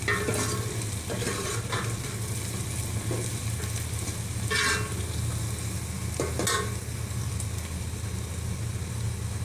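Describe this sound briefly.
Onions, garlic and wadi (sun-dried lentil dumplings) sizzling in hot oil in a steel pot, with a steel ladle stirring and scraping against the pot. Sharp metal scrapes and clinks come at intervals.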